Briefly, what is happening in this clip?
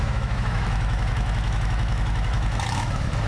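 Harley-Davidson Road Glide Special's Milwaukee-Eight 114 V-twin idling through new S&S slip-on mufflers, blipped several times so the pitch rises and falls.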